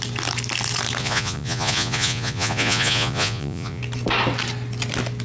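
Foil wrapper of a Topps baseball card pack being torn open and crinkled by hand, with a dense run of crackles through the first half and a brief louder burst about four seconds in.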